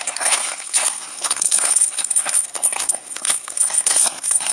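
Irregular clicks, knocks and clatter of handling, with a faint high ticking about five times a second behind them.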